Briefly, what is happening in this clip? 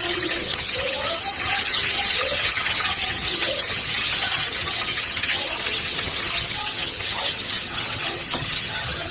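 Chopped red onions sizzling in hot oil with fried ginger-garlic paste in a frying pan, stirred with a wooden spatula.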